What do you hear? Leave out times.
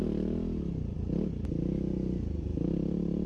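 2009 Yamaha WR250X's 250 cc single-cylinder four-stroke engine running under way on a dirt trail, its pitch rising and falling as the throttle is opened and closed.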